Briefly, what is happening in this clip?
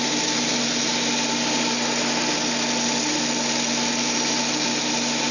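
Ruwac DS1220 3-horsepower continuous-duty industrial vacuum running steadily with a whine, sucking wood pellets up through a metal wand and hose.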